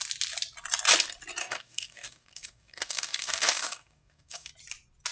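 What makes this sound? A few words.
card pack wrapper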